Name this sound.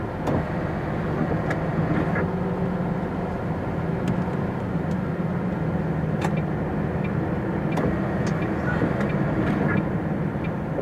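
truck engine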